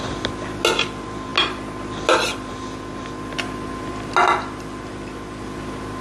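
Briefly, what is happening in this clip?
A metal spoon clinking and scraping against a ceramic bowl and plate as corn salad is spooned out onto the plate.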